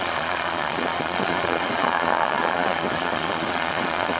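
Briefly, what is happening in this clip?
Light helicopter on the ground, engine idling with the rotor turning, a steady unbroken drone while it waits for passengers.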